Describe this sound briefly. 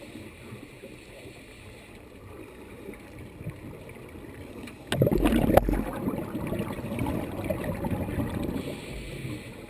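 Scuba regulator exhaust bubbles heard underwater, two long rushes of exhaled bubbles.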